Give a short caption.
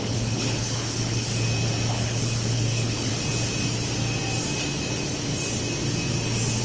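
Steady drone of running machinery: a constant low hum under a rushing hiss.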